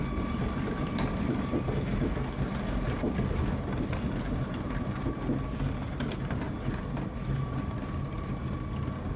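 Lego toy train running along plastic track: its electric motor gives a thin steady whine while the plastic wheels and loaded wagons rattle, with a few sharp clicks as they pass over the track joints.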